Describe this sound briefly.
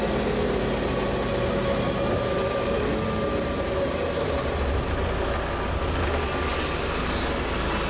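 Modulo M108d midibus heard from inside, running with steady engine and road noise.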